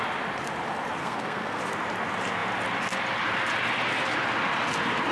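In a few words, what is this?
engine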